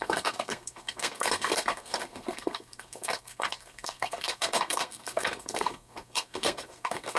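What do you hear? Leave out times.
Stiff plastic action-figure packaging crinkling and clicking in irregular bursts as it is handled and pried open to free small accessories.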